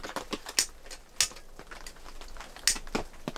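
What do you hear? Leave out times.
Irregular small clicks and light metal rattles of a hurricane lantern being handled and lit.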